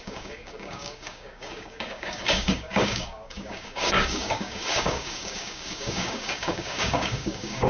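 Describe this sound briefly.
Cardboard helmet box being handled and opened by hand: rubbing and scraping of cardboard with a handful of sharp knocks as the box is set down and tipped on the table.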